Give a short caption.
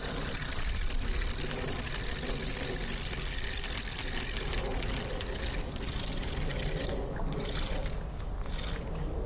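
Wind buffeting the microphone.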